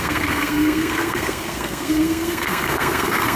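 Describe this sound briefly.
Dualtron Ultra electric scooter's motors whining, the pitch wavering and cutting in and out as speed and throttle change, with sharp knocks and rattles as it rides over rough dirt trail.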